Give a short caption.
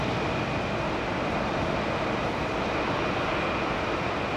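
Airbus A340-300's four CFM56-5C turbofan engines running at taxi power: a steady jet rumble with a thin whine.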